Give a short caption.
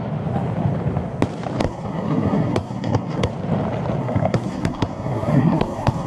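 Aerial firework shells bursting in a display, with dozens of sharp bangs at irregular intervals, often several in quick succession. Voices can be heard in the background.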